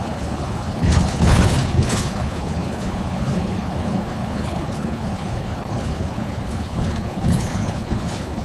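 Inside a moving city transit bus: steady low rumble of the engine and tyres. A loud rattling clatter from the cabin comes about a second in, and a shorter one near the end.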